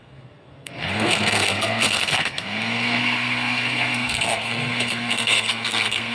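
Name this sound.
toy grass cutter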